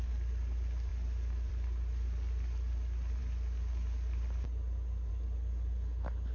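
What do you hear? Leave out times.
Noodle soup cooking in a pan on a stove, with faint sizzling and bubbling and a few light clicks over a steady low rumble.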